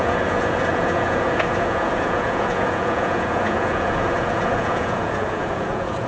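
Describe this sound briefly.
Enco 14" x 40" engine lathe running under power: a steady mechanical hum with several steady whining tones.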